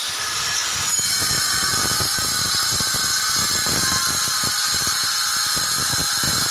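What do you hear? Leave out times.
Electric power tool running at high speed on marble: a loud, steady, high-pitched whine and squeal.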